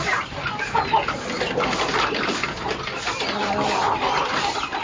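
Several chickens clucking, with many short calls overlapping one another.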